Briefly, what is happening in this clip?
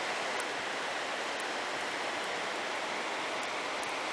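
Heavy tropical monsoon downpour.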